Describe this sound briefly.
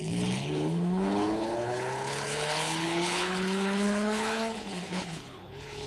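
Ferrari F430 V8 with a loud exhaust accelerating hard away.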